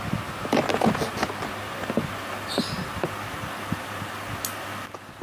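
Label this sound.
handling noise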